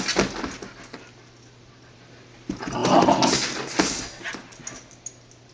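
Puppies play-fighting at a wire dog crate: scuffling, with the crate's wire rattling and clattering in two loud bursts, one at the start and a longer one about two and a half seconds in, then dying away.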